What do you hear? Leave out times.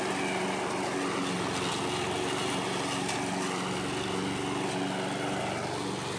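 Walk-behind gasoline lawn mower engine running steadily at a constant speed while mowing grass.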